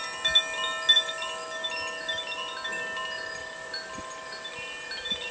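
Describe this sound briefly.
Wind chimes ringing.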